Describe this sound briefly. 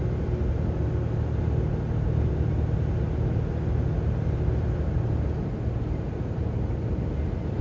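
Steady low drone of engine and tyre noise inside a vehicle's cabin while cruising at highway speed.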